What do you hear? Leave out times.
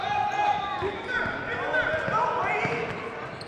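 Youth basketball game in a gym.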